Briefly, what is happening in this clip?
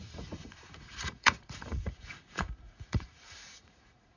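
Soft knocks, clicks and rustling of a picture book being handled.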